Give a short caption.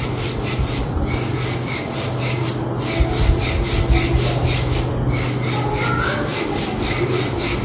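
Wooden rolling pin rolled back and forth over floured pizza dough, a soft rubbing over a steady low hum.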